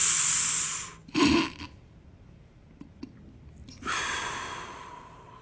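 A long, hissing breath drawn in through the lips, like a mimed toke on a joint, then after a pause a softer exhale that fades away; a short low sound comes about a second in. The guitar is silent throughout.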